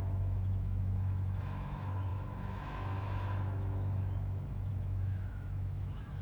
Kienbergpark, Berlin, Deutschland - ropeway post drone
For the IGA (international garden exhibition) 2017, a ropeway was built across the Wuhle river valley, stretching over a few hundred meters . While the ropeway is running, it creates vibrations and resonances in the pole beneath.
(SD702, SL502 ORTF)